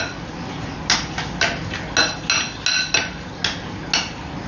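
A metal spoon clinking and knocking against the pan while stirring a spinach and ricotta mixture: a run of about nine sharp, briefly ringing clinks at an uneven pace, roughly two a second.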